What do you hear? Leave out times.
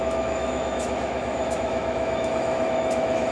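EMD GP40PH-2 diesel locomotive running slowly around a tight curve with a passenger car, its engine giving a steady rumble under sustained high squealing from the wheels on the curved rail.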